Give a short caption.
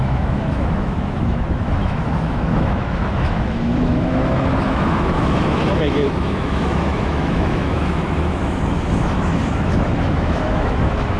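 Steady street traffic at a busy signalized intersection.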